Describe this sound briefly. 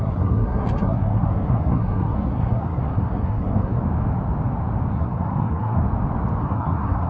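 Steady noise of road traffic from a busy road.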